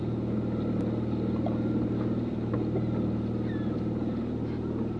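Boat's outboard motor running steadily at trolling speed, a constant low engine hum.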